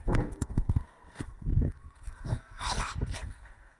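Handling noise on a phone's microphone: several sharp knocks and thumps as the phone is grabbed and moved, the loudest about a third of a second in, then rubbing and a short hiss around three seconds.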